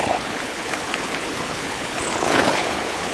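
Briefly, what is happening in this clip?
A man snoring while asleep.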